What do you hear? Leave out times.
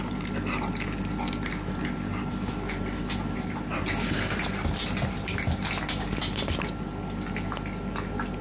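A dog chewing a sticky mouthful of toffee, its jaws working with scattered wet smacks and clicks.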